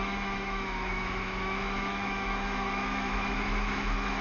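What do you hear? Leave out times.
Snowmobile engine running at a steady cruising speed, with wind rushing over the microphone.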